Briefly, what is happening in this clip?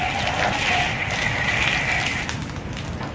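Alum solution being poured into the cells of a 12-volt lead-acid battery.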